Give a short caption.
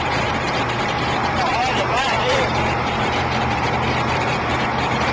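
A steady, loud motor rumble with a rushing noise over it and indistinct voices underneath.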